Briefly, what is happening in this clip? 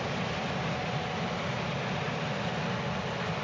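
Gleaner S97 combine running steadily while harvesting corn, as a continuous low engine and machinery noise.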